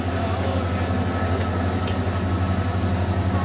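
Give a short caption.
Steady low hum of commercial kitchen equipment at a gas range.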